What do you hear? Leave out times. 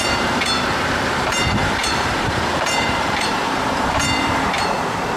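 Road vehicles drive past over a level crossing.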